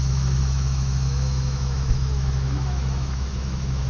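Steady outdoor background: a constant low hum under an even high buzz, likely summer insects, with a few faint chirps.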